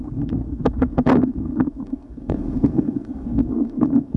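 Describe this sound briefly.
Muffled underwater sound picked up by a camera submerged on a reef.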